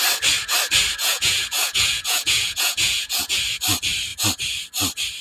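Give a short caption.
Fire breath.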